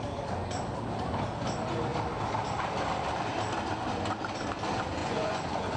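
Roller coaster car running along its steel tubular track: a steady rolling rumble and rattle of the wheels.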